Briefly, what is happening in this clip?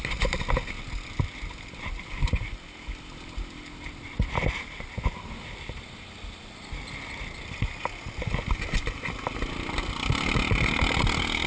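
Downhill mountain bike rattling over a rough dirt and gravel trail, with a dense run of sharp knocks and clatter from the bumps.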